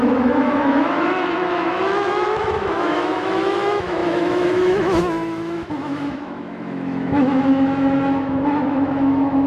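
A Porsche 911 GT3 rally car's flat-six engine running hard at high revs. Its pitch climbs steadily for about five seconds, then there is a short sharp crack and the revs drop about halfway through, before the engine holds high and steady to the end.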